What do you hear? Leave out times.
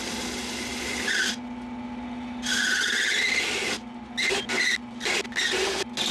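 Drill press running at its lowest speed with a steady hum while a hole saw cuts into a sheet-metal panel.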